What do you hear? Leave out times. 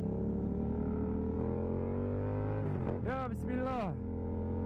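Yamaha MT motorcycle engine idling.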